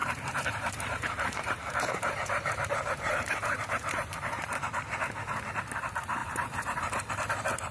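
Pit bull panting rapidly and steadily while trotting on a leash, breathing hard from the exercise walk. A sharp click about two seconds in.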